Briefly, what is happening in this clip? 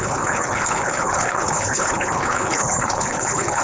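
Pot of wheat and ground meat bubbling at a steady boil, with a couple of faint clicks.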